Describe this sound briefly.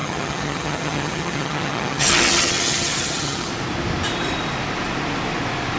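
Taiwan Railway EMU600 electric commuter train rolling slowly with a low rumble and hum as it comes to a stop.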